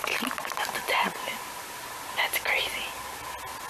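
A woman whispering, with a quick run of sharp clicks in the first second.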